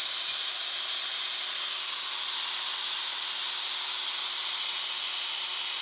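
Hitachi 100 V, 700 W corded electric drill with a 13 mm chuck running unloaded at full speed, a steady high motor whine over loud whirring.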